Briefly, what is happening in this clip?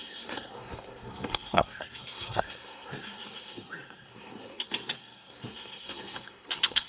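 Tropical rainforest ambience: a steady high insect drone, with short rising chirping calls and two runs of rapid clicking pulses.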